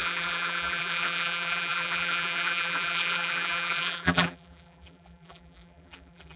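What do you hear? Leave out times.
Electric heat gun blowing steadily.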